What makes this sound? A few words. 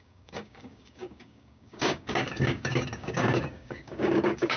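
sockets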